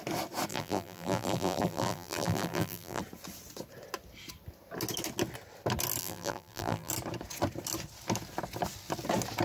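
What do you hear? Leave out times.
Irregular clinks, scrapes and rustles of hand work on a car: tools and metal and plastic parts being handled while an ABS wheel speed sensor is changed.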